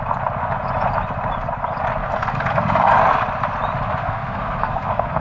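Horse's hooves clip-clopping in an irregular run of knocks, with a brief louder swell of sound about halfway through.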